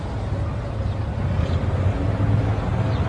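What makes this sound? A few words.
vehicle engine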